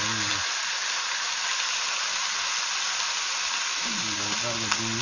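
Chicken pieces frying in a wok, a steady sizzling hiss.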